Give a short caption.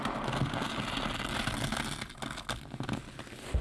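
Foam-soaked bath sponges squeezed by hand.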